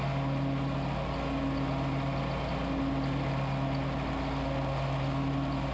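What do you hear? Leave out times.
John Deere 648R stand-on commercial mower running steadily with its cutting deck engaged.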